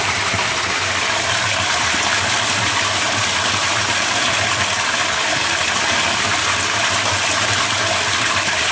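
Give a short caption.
Small waterfall running over rock into a pool: a steady rush of water.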